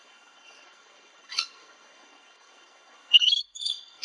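Rainbow lorikeet calling: one short high call about one and a half seconds in, then three loud, high calls in quick succession near the end.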